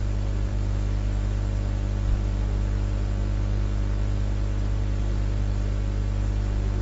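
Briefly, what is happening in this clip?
Steady low electrical hum with a faint hiss, the background noise of the recording setup.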